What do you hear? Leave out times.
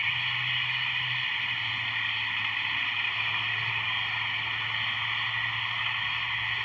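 Steady, even hiss with a faint low hum underneath, unchanging throughout.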